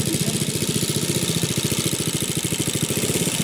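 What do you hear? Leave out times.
Valach 60 four-stroke engine of a large-scale radio-controlled Fokker D.VII biplane running steadily on the ground with an even firing beat.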